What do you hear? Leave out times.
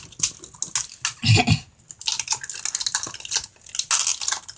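Monster High Minis blind-bag wrapper crinkling and tearing as hands work it open.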